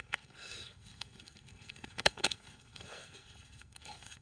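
Paper banknotes being handled and fanned out by hand: crisp rustles and scattered paper clicks, with two sharper snaps a little past two seconds in.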